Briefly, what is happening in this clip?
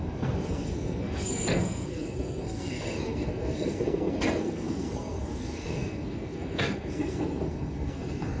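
CSX freight train of autorack cars rolling past: a steady rumble of steel wheels on rail.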